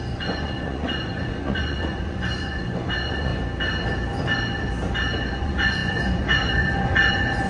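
New Jersey Transit MultiLevel commuter train entering the station: its bell rings in steady strokes, about one and a half a second, over the low rumble of the train. The sound grows louder near the end as the cab car draws alongside.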